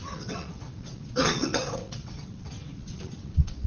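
A person coughs, two quick coughs about halfway through, in a lecture room. Near the end there is a brief dull low bump.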